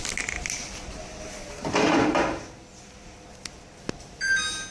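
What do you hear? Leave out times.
Glass jars and plastic containers being set down and moved about on refrigerator shelves and door bins: a handful of separate knocks and clunks.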